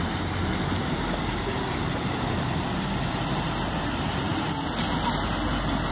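Steady hum of distant road traffic, with a faint hiss joining about four and a half seconds in.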